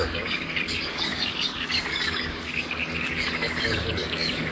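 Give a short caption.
Many small birds chirping and singing at once, a dense chorus of short, quick calls that overlap.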